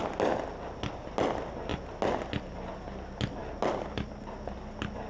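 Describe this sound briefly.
36-shot firework cake firing in a steady sequence.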